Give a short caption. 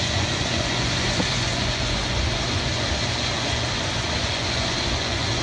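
Steady machine hum and hiss of aquarium pumps and filtration running.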